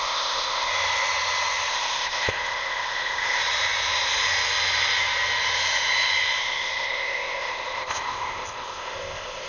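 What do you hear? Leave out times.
Boeing 707's four Pratt & Whitney JT3D turbofan engines running at taxi power: a steady jet whine with a high tone.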